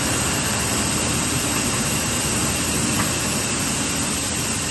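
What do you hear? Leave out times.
Cascade-type plastic pelletizing line with two extruders running: a loud, steady machine drone with a low hum and a faint high whine.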